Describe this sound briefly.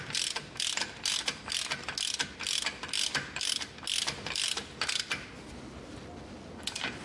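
A socket ratchet clicking as it runs the front drive-shaft nut down onto the wheel hub.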